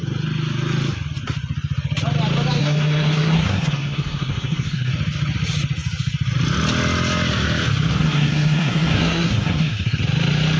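Small petrol motor-scooter engines running steadily at low speed as scooters ride up, with people talking over them.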